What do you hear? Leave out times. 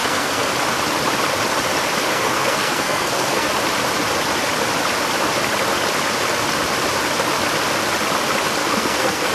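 Small waterfall falling down a rock face onto boulders: a steady, even rush of water.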